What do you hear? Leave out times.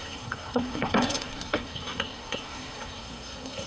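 Cutlery clinking and scraping on china plates as a stuffed roast turkey is carved with a knife and its stuffing is spooned out.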